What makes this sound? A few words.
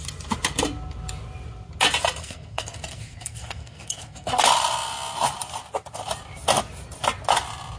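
packaging and cookware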